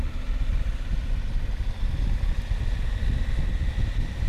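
Motorcycle under way at road speed: a steady, rough rumble of engine, road and wind noise buffeting a helmet-mounted microphone, with a faint steady high whine coming in about two seconds in.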